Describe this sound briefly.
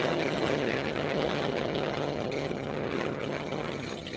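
Skis hissing and scraping through off-piste snow on a fast descent.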